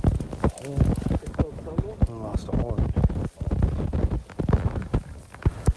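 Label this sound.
footsteps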